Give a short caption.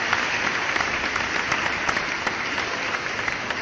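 Audience applauding.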